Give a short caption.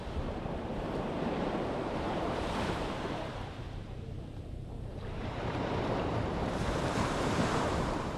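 Sea waves breaking on a beach.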